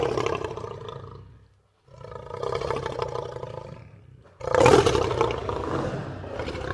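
Lion roaring: three long roars with short gaps between them, the third the loudest.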